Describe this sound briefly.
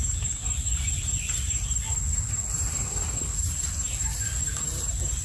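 Muscovy ducks shaking and ruffling their wet feathers after bathing: soft feather rustling.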